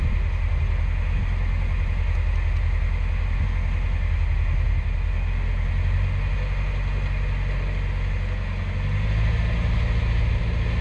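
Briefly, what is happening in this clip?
Narrowboat engine running steadily, a low, even hum.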